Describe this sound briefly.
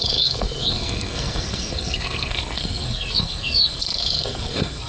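Wild birds calling in quick runs of high chirps.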